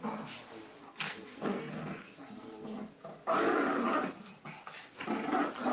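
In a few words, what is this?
dog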